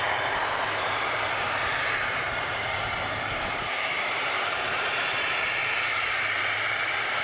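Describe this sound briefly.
Boeing 737's two jet engines running at low taxiing power as the airliner taxis past: a steady jet whine and rush.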